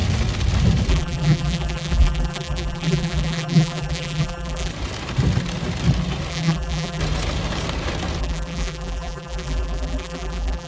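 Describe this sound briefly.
Rain falling on a car's windscreen and body, heard from inside the cabin, over a low road and engine rumble that eases as the car slows to a stop in traffic.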